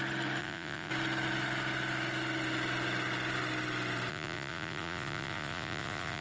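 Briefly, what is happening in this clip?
Farmall 560 tractor engine pulling a weight-transfer sled under full load at steady revs.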